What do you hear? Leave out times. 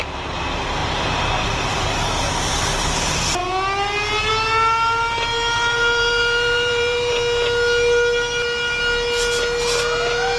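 Fire engine sirens.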